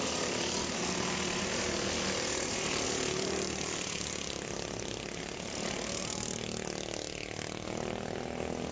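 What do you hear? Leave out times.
Several racing ride-on lawn mowers' small engines running together, their pitch rising and falling as the mowers go around the track.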